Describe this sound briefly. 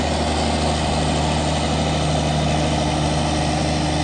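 Ford TW-25 tractor's straight-piped six-cylinder turbo diesel working under load, pulling a four-furrow Kverneland plough.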